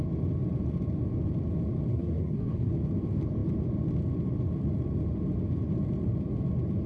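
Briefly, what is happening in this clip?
Cabin noise of a Boeing 737-800 climbing out after takeoff: the steady, loud rumble of its CFM56 jet engines and the rushing air, with a faint steady whine above it.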